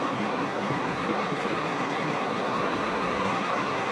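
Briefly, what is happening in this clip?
Engines of parade vehicles running close by.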